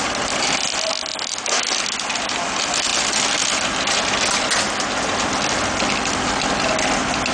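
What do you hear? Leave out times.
Wheeled metal racks and trolleys rattling and clattering as they are rolled over concrete, with many small clicks and knocks throughout, over a faint steady hum.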